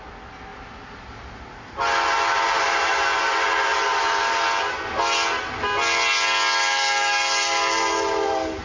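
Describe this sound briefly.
CSX diesel locomotive's air horn sounding the grade-crossing warning: a long blast, a short one and a final long blast held until the engine reaches the crossing, each a steady chord of several notes.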